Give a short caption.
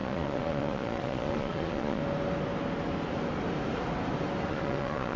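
Jet airliner engines running, a steady rush of noise that grows louder.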